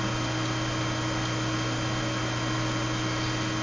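Steady low electrical hum with an even background hiss, unchanging throughout.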